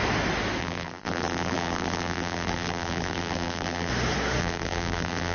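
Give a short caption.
Town-street ambience.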